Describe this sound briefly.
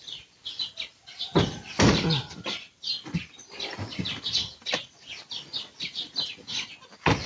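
Heavy cardboard boxes of ceramic tiles being set down and slid on a pickup truck's ribbed bed.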